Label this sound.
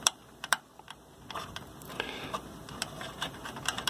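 screw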